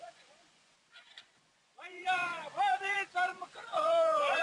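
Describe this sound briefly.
Men shouting slogans in loud, strained voices.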